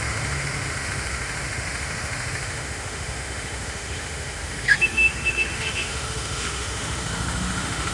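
Steady low engine rumble of road traffic. A few short, high chirps come about four and a half seconds in and are the loudest sounds.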